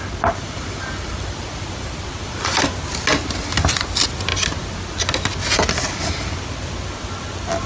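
A cassette's folded paper lyrics insert being handled: one sharp click a little under half a second in, then a run of light paper crackles and small clicks for a few seconds as the fold-out is flipped over and turned.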